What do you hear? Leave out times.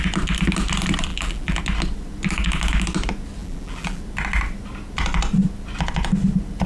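Custom mechanical keyboard being typed on: an LZ-SQ aluminium case and plate with Krytox-lubed Gateron Ink switches on 60 g springs and CRP APL keycaps.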